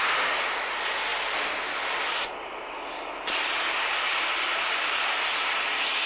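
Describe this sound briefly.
Loud, steady rushing noise of a fire engine under way on an emergency call: engine, road and wind noise with no siren tone.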